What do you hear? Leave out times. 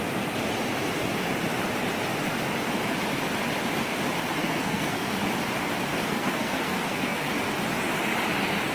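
Small waterfall spilling down a granite creek channel: steady rushing water.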